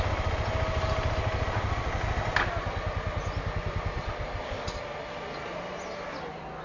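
KTM 390 Adventure's single-cylinder engine running at low revs as the bike creeps along, its exhaust beats separating into a steady, even thump. About five seconds in the engine noise drops away to a quieter background hum.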